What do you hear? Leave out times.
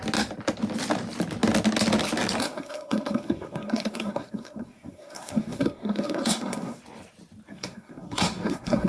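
Hard plastic parts of a Beyblade stadium clicking and knocking irregularly as they are handled and snapped together, a few clicks much louder than the rest, with plastic packaging crinkling.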